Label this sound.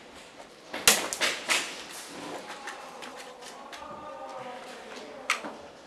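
airsoft gun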